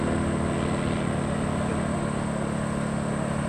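Interstate Cadet light plane's piston engine droning steadily overhead as it flies and banks.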